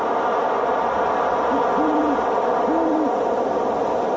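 An owl hooting: a short low note, then two longer hoots about a second apart, over a steady rushing background noise.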